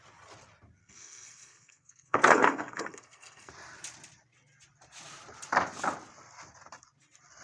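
Steel rebar clattering as bars are dragged off a pickup truck's bed and dropped, with two loud crashes, one about two seconds in and one near six seconds.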